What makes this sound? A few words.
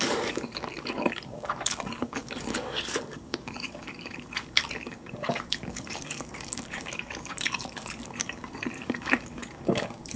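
eating noodles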